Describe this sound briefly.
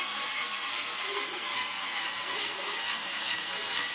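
Performance Power PSD36C-LI 3.6 V cordless screwdriver driving a 4x60 wood screw into fir.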